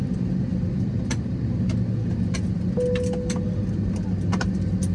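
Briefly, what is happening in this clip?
Airbus A320neo's CFM LEAP-1A turbofan engines running at taxi idle, heard from inside the cabin as a steady hum.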